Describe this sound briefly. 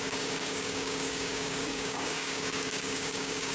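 Low, steady sizzle of toasted erişte noodles cooking in butter in a pan on a low gas flame, the cooking water nearly absorbed, over a faint steady hum.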